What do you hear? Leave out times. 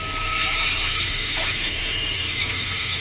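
Milling machine spindle running as a twist drill cuts a dowel hole in aluminium: a steady high hiss with a steady whine.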